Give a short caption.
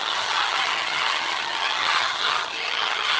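A large rally crowd shouting and cheering en masse.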